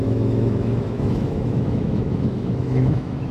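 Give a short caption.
KTM 1090 Adventure R's V-twin engine running at road speed, with wind rushing over the microphone.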